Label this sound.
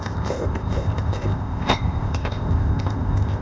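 chewing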